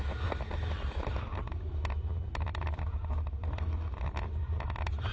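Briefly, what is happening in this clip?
Audi A4 STW race car's engine running hard under load, heard inside the stripped, roll-caged cabin as a heavy low rumble with road noise.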